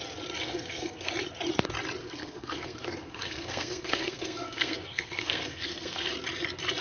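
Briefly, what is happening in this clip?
Milk squirting in repeated spurts from a cow's teats into a steel bucket during hand milking.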